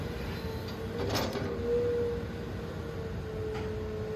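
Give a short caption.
Hitachi Zaxis hydraulic excavator working close by: its diesel engine runs under load with a steady whine as the machine digs and swings.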